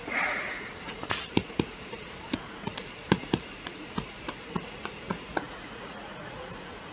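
Stylus on a tablet screen while handwriting letters: faint, irregular clicks and taps, a few a second, with a brief soft hiss about half a second in.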